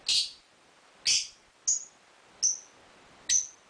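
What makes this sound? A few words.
lovebird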